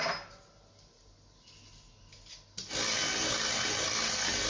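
Two sharp clicks, then a little under three seconds in an electric hand mixer switches on and runs steadily, its beaters churning flour into chocolate cake batter in a glass bowl.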